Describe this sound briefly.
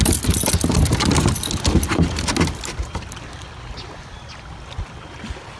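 Dachshunds shifting about on a plastic sit-on-top kayak.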